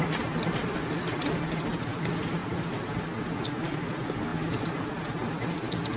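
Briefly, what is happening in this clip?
Fingers mashing and gathering soft ghee-coated rice on a steel plate: wet squishing with many small sticky clicks.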